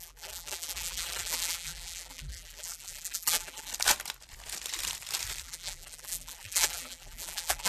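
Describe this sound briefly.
Trading-card pack wrappers being torn open and crinkled, with cards shuffled and stacked by hand: a long run of irregular crisp rustles and crackles.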